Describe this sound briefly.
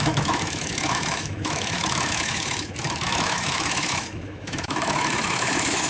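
Wood lathe spinning a large log blank while a hand turning tool cuts into it, a loud rough shaving and scraping noise over the lathe's running motor as the dark outer wood is turned away.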